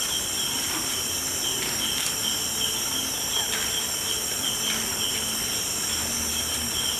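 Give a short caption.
Night insects chirping steadily in several layers, one a rapid pulsing trill.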